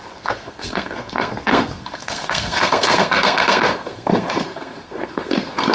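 Toy packaging being unpacked: plastic wrapping crinkling and cardboard being handled and scraped, with a stretch of rapid crackling in the middle.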